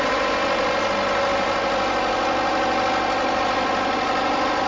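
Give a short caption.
1970 Ford County Forward Control 4WD tractor's diesel engine running steadily at an even, idle-like speed, with no revving.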